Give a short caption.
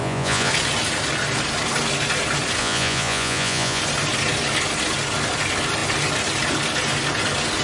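Bathtub faucet running full into the tub: a steady, loud gush of water.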